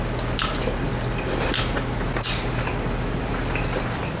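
A person chewing a mouthful of crispy fried chicken: a few sharp, short clicks about a second apart over a faint steady hum.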